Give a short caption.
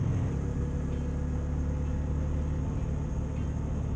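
Motorcycle engine running while riding.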